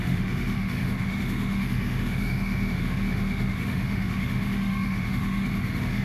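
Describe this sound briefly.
2008 Yamaha R1's inline-four engine running through an Akrapovic exhaust on a roller dyno, held at one steady speed with no revving, as it is mapped with a Rapid Bike module.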